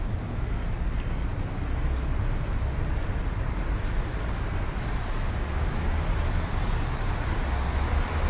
Baknhofplatz, Munich 德國 - In front of the station square
In front of the station square, Traffic sound
Munich, Germany, 11 May 2014, 08:51